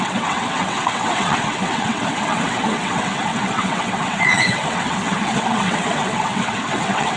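Steady rush of running water, with a brief high squeal about four and a half seconds in.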